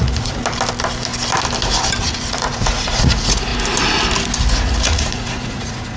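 Thin jumper wires and small plastic gel-filled crimp connectors handled by fingers as the wires are pulled apart: faint scattered light clicks and rustling, with sharper ticks about one and a half and three seconds in.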